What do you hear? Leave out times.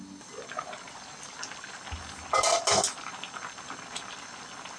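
Cooking sounds at a pot of crab stew: a run of clinks and knocks of utensils and shellfish against the pot.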